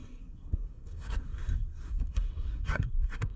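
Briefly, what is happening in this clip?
A metal hand tool digging and prying into a sawn willow slab to work out an embedded chunk of metal.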